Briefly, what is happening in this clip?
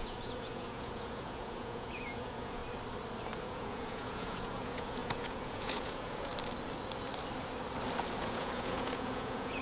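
Honeybees humming around an opened hive box, under a steady high-pitched whine.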